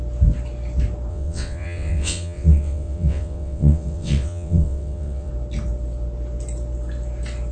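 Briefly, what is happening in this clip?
Wet chewing and mouth sounds of a person eating spaghetti and meatballs.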